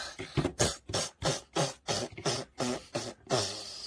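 A person making short, rhythmic mouth noises, puffs and grunts about three a second, acting out a straining doll on a toy toilet.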